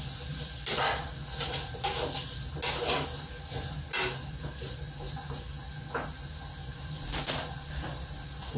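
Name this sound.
water tap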